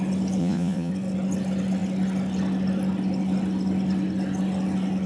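A steady low mechanical hum at one unchanging pitch, with faint scattered light ticks.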